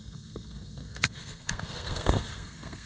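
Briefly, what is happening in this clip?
Handling noise from a sit-on kayak and fishing gear.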